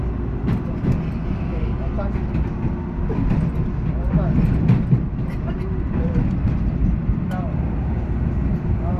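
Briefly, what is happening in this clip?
Toronto subway train (TTC H6 car) running through a tunnel, heard from inside the car.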